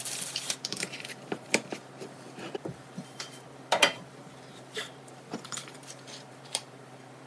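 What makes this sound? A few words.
plastic bag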